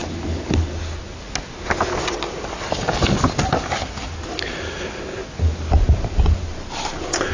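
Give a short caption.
Handling noise at a lectern picked up by its close microphones: scattered clicks and taps as a tablet and things on the lectern are handled.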